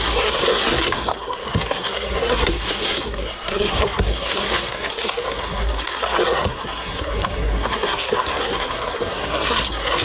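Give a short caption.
Waves slapping and splashing against a sea kayak's hull in 4–5 foot rollers, with a headwind buffeting the microphone in a low rumble that comes and goes.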